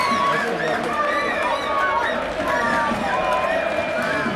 Rue du Manoir, Guingamp, France - Ambiance au stade du Roudourou à Guingamp
Le stade du Roudouroù accueille la dernière rencontre du championnat D2, En Avant de Guingamp contre Le Havre. Enregistrement zoom H4.